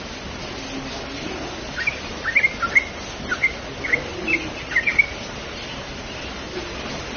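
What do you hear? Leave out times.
Yellow-vented bulbul singing: about six short phrases of quick chirping notes with pauses between them, over a steady hiss.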